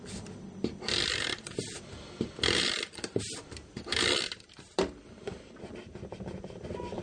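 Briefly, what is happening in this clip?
Paper card pieces being handled and rubbed.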